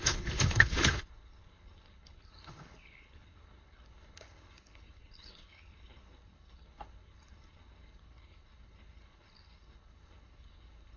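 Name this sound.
fish handling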